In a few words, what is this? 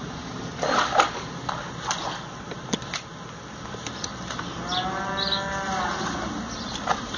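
cow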